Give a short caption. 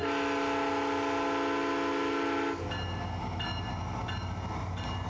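SunRail diesel locomotive pulling out, its engine rumbling steadily while it sounds the multi-note air horn in the grade-crossing pattern: long, long, short, long, the last blast the longest.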